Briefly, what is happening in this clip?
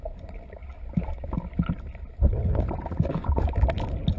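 Muffled underwater sound picked up by a submerged camera: irregular low rumbling of water moving around it, with a few sharp knocks.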